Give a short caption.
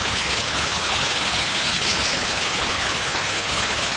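River water running over rocks: a steady, unbroken rush with no pauses or changes.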